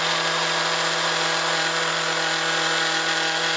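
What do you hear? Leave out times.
Porter-Cable plunge router switched on.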